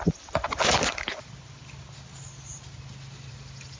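A Shetland sheepdog puppy brushing and bumping against the phone's microphone: a few close scuffing knocks over the first second and a half, the loudest about a second in. Then only a faint steady low hum.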